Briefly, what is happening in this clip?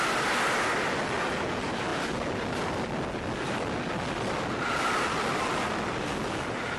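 Freight train passing close by at speed: the wagons of a container train with tank containers run past with a steady loud rush and rattle of wheels on rail.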